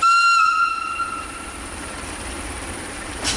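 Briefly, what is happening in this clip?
Whistle of an Electroputere LDE 2100 (CFR class 60) diesel locomotive.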